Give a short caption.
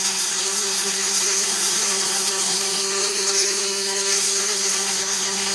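Corded orbital sander running steadily as it rounds and smooths the edge of a wooden table top, a steady motor hum with sanding hiss.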